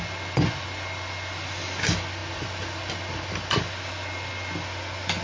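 About four short, sharp clicks or taps spaced over a few seconds, the first the loudest, over a steady low electrical hum.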